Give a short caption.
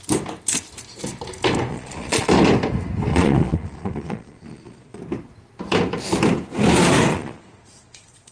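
Work boots stepping and shifting on loose river-rock gravel.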